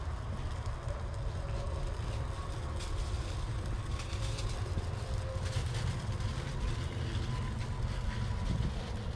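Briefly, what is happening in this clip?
Sheets of aluminum foil crinkling and rustling now and then as they are handled and draped over a chicken. Under them runs a steady low rumble.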